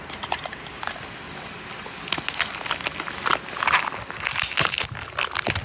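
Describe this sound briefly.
Packaging handled by hand: a small cardboard Tomica toy-car box being opened and its plastic-wrapped die-cast car and paper insert pulled out, making crinkling and crackling.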